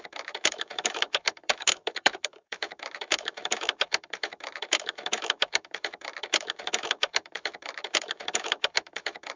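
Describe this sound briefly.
Fast, continuous keyboard typing.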